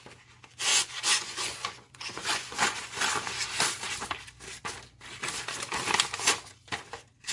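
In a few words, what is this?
hammer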